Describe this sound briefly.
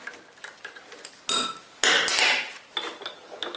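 Steel saddle plate of a homemade lathe slid by hand along its steel slide rails.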